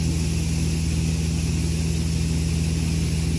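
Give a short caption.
Case IH 1660 Axial-Flow combine running under load while harvesting corn: a steady diesel engine and machinery drone with a high hiss on top.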